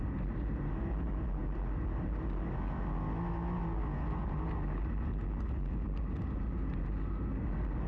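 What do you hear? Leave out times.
Open-wheel dirt-track race car engine heard onboard at racing speed.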